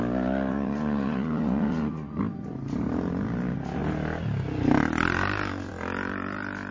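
Dirt bike engines, single-cylinder four-strokes, revving hard under load as riders climb a steep dirt hill, the pitch rising and falling with the throttle and a sharp rev about four and a half seconds in.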